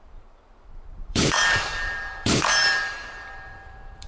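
Two loud metal clangs about a second apart, each ringing out for over a second at the same pitch, the same piece of metal struck twice.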